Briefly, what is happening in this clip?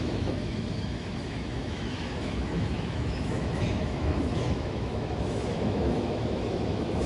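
London Underground S Stock trains running through an underground station.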